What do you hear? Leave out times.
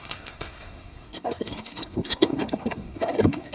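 Caster-mounting hardware and hand tools being handled while bolts are fitted to a steel tool cabinet: clinks of bolts and washers, tool clatter and scraping.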